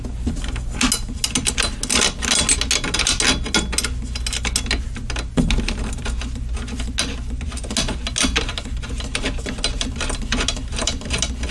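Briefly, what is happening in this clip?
Metal drum tension rods being threaded by hand into the lugs of a 10-inch tom: a run of small metallic clicks and ticks, with louder clusters of clinking every so often as rods and washers are handled against the hoop.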